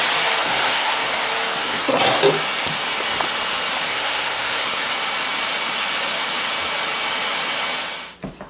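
Vacuum cleaner running with a steady, loud rush, with two or three knocks about two seconds in, then switched off near the end.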